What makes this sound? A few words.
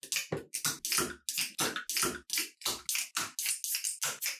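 percussive hits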